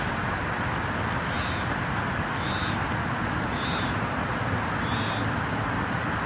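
Steady outdoor background noise with a faint, short, high-pitched chirp repeating about once every second or so, from a small animal.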